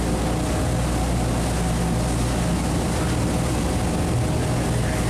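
A large fishing party boat's engines running steadily underway: a constant low drone with steady hum tones. Over it is the rush of the churning wake and wind in rough seas.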